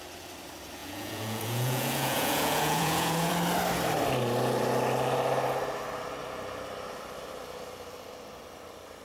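Chevrolet Corvette C7's V8 accelerating past: the engine note climbs, drops once at a gear change about four seconds in, holds, then fades as the car drives away.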